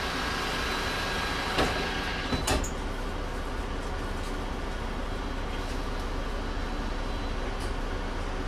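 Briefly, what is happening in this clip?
Mercedes-Benz OM936 straight-six diesel of an Alexander Dennis Enviro 500 double-decker bus, with a Voith automatic gearbox.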